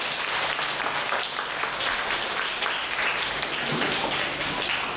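Audience applauding, with many hands clapping at once at a steady level.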